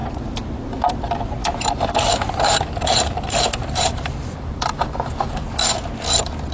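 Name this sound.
ratchet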